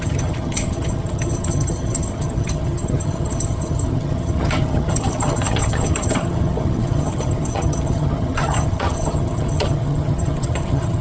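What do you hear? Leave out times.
A cat at play with a feather wand toy and a mesh net: faint scattered clicks, taps and light jingling.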